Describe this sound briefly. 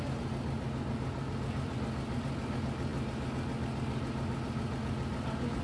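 Diesel engine of a Tadano TS-61LN truck crane idling steadily, with no revving.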